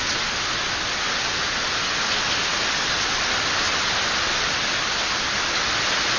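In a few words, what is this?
rain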